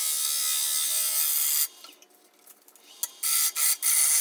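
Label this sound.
wood lathe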